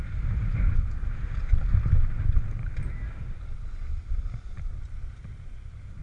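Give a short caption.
Skis sliding and scraping over groomed snow, with wind rumble on a GoPro camera's microphone and a few sharp clicks of skis and poles knocking.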